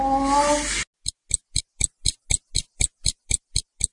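A drawn-out voice-like sound in the first second, then a clock ticking sharply and evenly, about four ticks a second.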